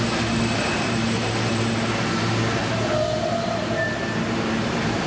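Steady low hum of an R160 subway train standing at the station platform after pulling in, with its onboard equipment running.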